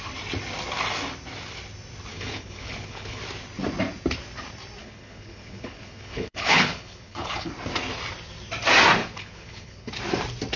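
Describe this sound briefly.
Masonry work with wet concrete: a trowel scraping and patting cement on concrete steps.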